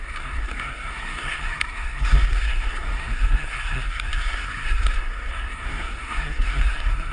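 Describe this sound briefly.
Snowboard sliding and carving over fresh snow: a steady hiss that swells and fades with each turn, with wind rumbling on the microphone.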